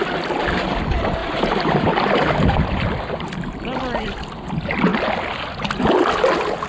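Kayak paddle strokes: the blades dipping and pulling through lake water, with splashing, drips and water lapping against the hull.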